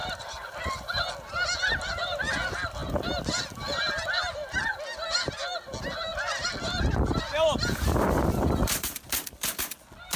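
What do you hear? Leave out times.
A flock of snow geese calling overhead, a dense chorus of many overlapping honks.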